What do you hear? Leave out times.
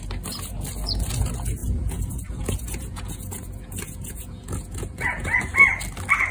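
Day-old-style California quail chicks peeping.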